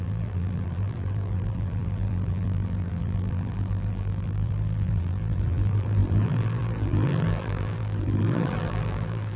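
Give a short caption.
Triumph TR6's 2.5-litre straight-six idling fast just after a cold start on choke.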